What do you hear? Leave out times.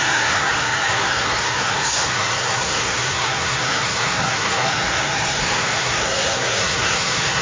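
Four-car SEPTA electric multiple-unit commuter train running past close by.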